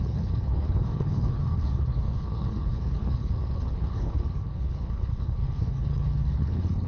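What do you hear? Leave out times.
Side-by-side UTV engine running under way, heard from the cab, with wind on the microphone.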